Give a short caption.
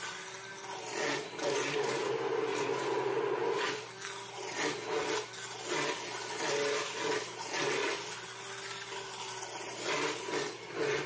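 Immersion blender turned up to a higher speed, its motor whirring under the wet churning of roasted tomato soup being puréed in the pot.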